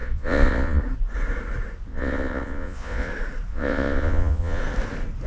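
A hiker breathing hard and fast, close to the microphone: rapid, rhythmic in-and-out breaths about one every second, from the exertion of a steep uphill climb.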